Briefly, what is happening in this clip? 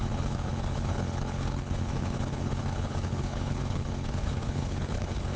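A 2006 Ducati Monster 620's air-cooled L-twin engine runs at a steady cruising speed, its note holding one pitch, under an even rush of wind and road noise.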